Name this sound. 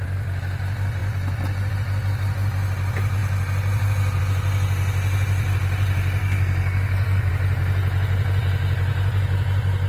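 motorcycle engine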